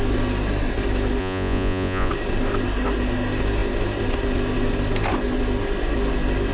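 Industrial sewing machine's electric motor humming steadily while the machine is not stitching, with a few faint snips of scissors trimming the fabric.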